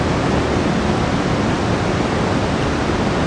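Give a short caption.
Arripas Waterfall's water rushing as one steady, even noise.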